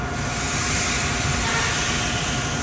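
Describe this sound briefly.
Mazak CNC machining center running its automatic Z-axis probing cycle, with the spindle-mounted probe feeding down toward the workpiece.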